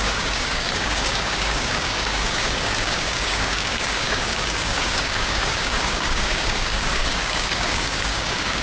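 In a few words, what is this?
rain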